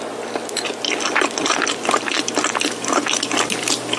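Close-miked chewing of a mouthful of shepherd's pie with a crisp baked potato topping. From about a second in comes a quick, irregular run of small wet clicks and crunches.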